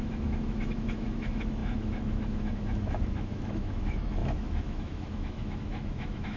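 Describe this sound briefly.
Inside a car's cabin while driving.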